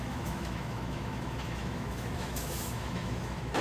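Handheld garment steamer running steadily as it is held against the fabric, a low even hum.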